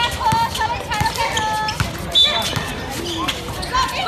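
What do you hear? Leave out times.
A basketball dribbled on a hard outdoor court: a run of sharp bounces, some quick and some spaced, while voices call and shout over the play.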